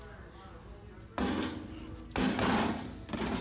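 Sticks of PVC pipe set down on a metal flatbed cart: a clattering knock with a short ringing tail about a second in, a louder one about a second later, and a third knock near the end.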